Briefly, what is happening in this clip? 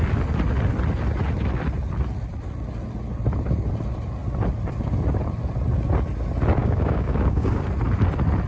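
Motorcycle engine of a tricycle (motorcycle with sidecar) running under way, heard from the sidecar with wind and road noise.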